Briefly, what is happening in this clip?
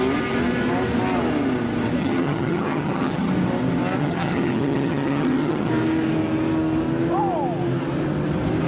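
Engines of several 1500cc banger-racing cars running together, their pitches rising and falling over and under one another as the cars accelerate and back off.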